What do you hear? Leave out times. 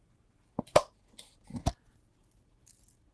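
Close-up handling sounds from hands working a magnetic-lid bracelet gift box: a few sharp clicks and taps.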